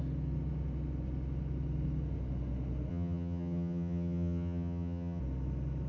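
John Deere 2054D excavator's diesel engine running steadily at raised RPM, heard from inside the cab, while the upper structure swings on its replaced swing motor.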